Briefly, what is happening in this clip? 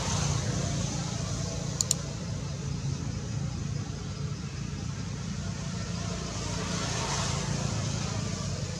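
Motor vehicle traffic: a steady low engine rumble that swells and fades as vehicles pass.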